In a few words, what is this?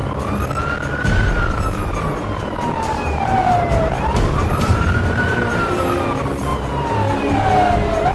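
siren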